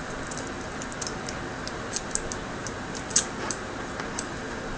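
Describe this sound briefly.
Scattered light clicks and ticks of a Dell Inspiron E1505 laptop screen's parts being handled and pried loose by hand, over a steady background hiss.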